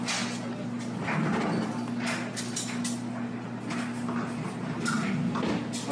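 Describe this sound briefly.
Scattered light knocks and clicks of a glass jar, its screw lid and utensils being handled on a countertop, over a steady low hum.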